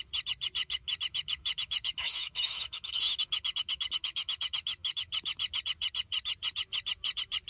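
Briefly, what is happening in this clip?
White-throated kingfisher nestlings begging in their burrow: a rapid, unbroken train of high, rasping calls.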